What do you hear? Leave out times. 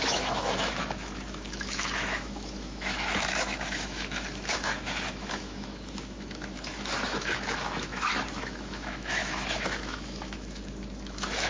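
Rubber-gloved hands handling wet, halved napa cabbages in a plastic basin while salting them for kimchi: irregular wet rustling and handling noises of the leaves, with drips of water.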